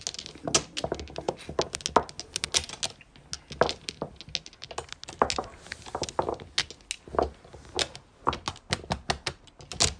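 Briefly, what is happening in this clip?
Mahjong tiles clacking against one another on a felt mat, in a dense, irregular run of sharp clicks.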